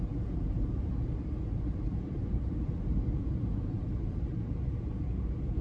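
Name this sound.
car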